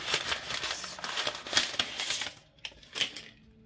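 Paper and plastic crinkling and rustling as craft materials are handled on a desk. It is dense for the first two and a half seconds, then gives way to a few scattered clicks and taps.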